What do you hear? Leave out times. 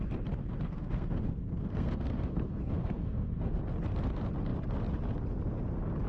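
Mountain bike ridden over rough trail: steady wind buffeting on the microphone with tyre rumble and frequent rattles and clatters from the bike.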